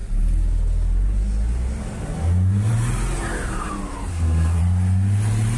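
Ford F-250 pickup's engine on a straight-through exhaust, heard from inside the cab: a deep rumble that rises twice as it revs up under acceleration. Each rev is followed by a falling whistle as the turbo spools down.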